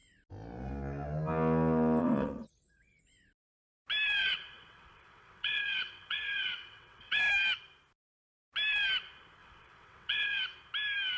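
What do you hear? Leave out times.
Holstein-Friesian cows mooing: three long, deep moos that swell in level, with faint bird chirps between them. After a gap, a bird of prey gives about eight short, high, down-slurred calls, singly and in pairs.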